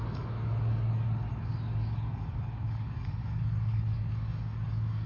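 Outdoor ambience: a steady low hum, like distant road traffic, with a thin, high, steady insect trill above it and a few faint clicks.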